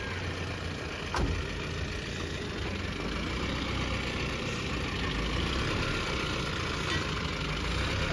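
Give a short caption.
Mahindra Bolero Maxitruck Plus pickup's engine idling steadily.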